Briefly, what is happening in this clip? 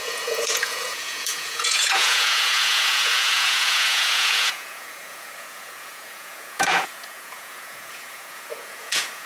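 Steady hiss of water boiling and steaming on the stove, with scattered sharp clinks of utensils and cookware.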